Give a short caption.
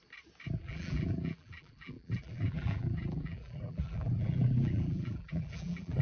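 Lions growling at a zebra kill: a low, rough rumble in long stretches with short breaks between them.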